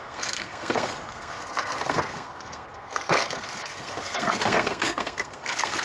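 Cardboard boxes and plastic food packaging being lifted, shifted and rummaged through by gloved hands: irregular crinkles, scrapes and knocks, the sharpest knock about three seconds in and a busy run of crinkling a little later.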